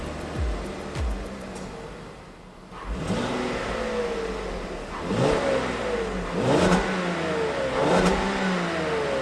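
3.6-litre VR6 engine of a 2021 Volkswagen Atlas starting on the push button and flaring, settling to idle, then revved hard several times, each rev rising and falling back, up against its rev limiter, which is aggressive.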